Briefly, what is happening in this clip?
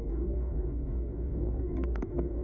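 Wind buffeting the microphone of a camera on a moving road bike: a steady, loud, low rumble, with a couple of faint clicks.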